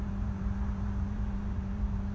Utena, Lithuania, at electrical substation
Low buzz of electrical substation transformers
Utenos apskritis, Lietuva